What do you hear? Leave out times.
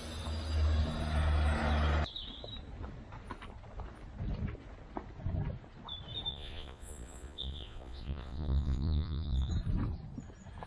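Outdoor road traffic.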